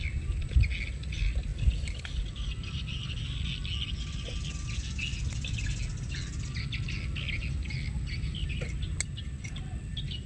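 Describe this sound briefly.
Squid sizzling and crackling on a wire grill over a charcoal fire.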